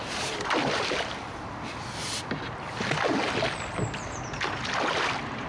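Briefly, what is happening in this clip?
Hooked carp splashing and thrashing at the water's surface as it is played in close to the bank. There are several bursts of splashing.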